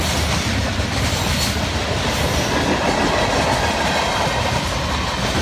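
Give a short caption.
Freight train of tank cars, gondolas and autorack cars rolling past, a steady loud rumble with the wheels clicking over rail joints.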